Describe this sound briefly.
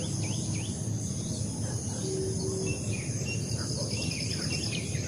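A steady high-pitched insect chorus of crickets trilling, with short runs of small birds chirping over it and a low rumble underneath.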